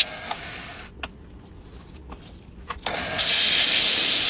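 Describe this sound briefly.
Hand sanding a small turned cherry piece on a slowly spinning wood lathe: rubbing, hissing strokes of sandpaper on the wood in irregular bursts with short pauses between them.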